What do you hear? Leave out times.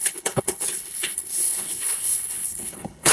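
Rustling and crackling of a shipping envelope being handled and torn open.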